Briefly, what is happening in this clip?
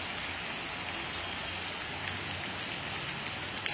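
Water spraying steadily onto a tourist bus in a rain test, sounding like a heavy downpour on the bus body.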